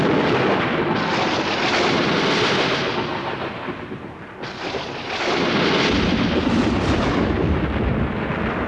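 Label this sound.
thunder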